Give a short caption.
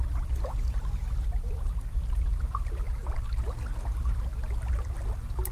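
Small river flowing: a steady low rumble of moving water with many small gurgles and trickles throughout.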